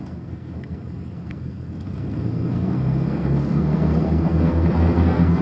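The engines and propellers of a twin-engine Beechcraft Baron 58, heard from inside the cabin. Their drone grows louder and rises in pitch from about one and a half seconds in as power comes up for takeoff, with an even throbbing beat underneath.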